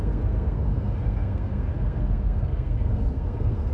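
Steady rumble of a road vehicle in motion: engine and road noise holding at an even level.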